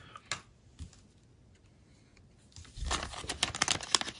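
Foil baseball-card pack wrapper crinkling and tearing as it is pulled open, faint at first with a few light ticks, then a dense run of crackling from about three seconds in.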